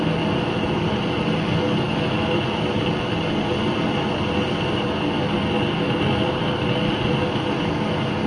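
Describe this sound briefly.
Handheld gas torch on a small gas canister burning with a steady hiss, its flame heating the hub of a paramotor pulley wheel so the bearing will slide in.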